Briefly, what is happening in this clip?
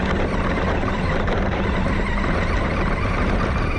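Radio-controlled car running, a motor whine rising and falling in pitch over a loud, dense rumble.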